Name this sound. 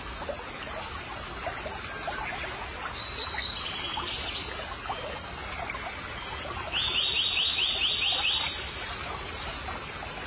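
birds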